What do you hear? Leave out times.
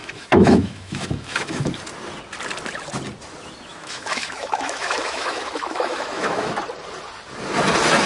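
Road traffic.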